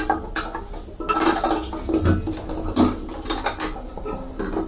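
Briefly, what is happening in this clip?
Hands fitting the white plastic radio housing onto the centre of a Ubiquiti PowerBeam M5-400 dish reflector: irregular plastic clicks, knocks and handling rattles.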